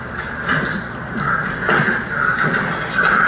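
Programme sound playing at low volume through a Sony Bravia LCD television's built-in speakers: faint, indistinct sounds with a couple of short louder moments about one and a half seconds in and near the end.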